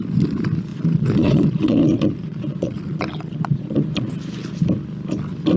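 Animals foraging on a wooden bird-feeder platform: irregular clicks, knocks and rustling scrabbles, loudest about one and a half seconds in and again just before the end, over a steady low hum.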